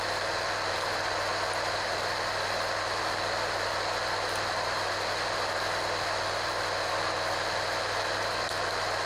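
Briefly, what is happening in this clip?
Steady background hiss with a low hum underneath, unchanging room tone.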